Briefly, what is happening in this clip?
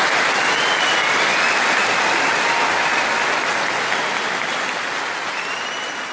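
Audience applause, fading out slowly, with a few faint high gliding tones above it.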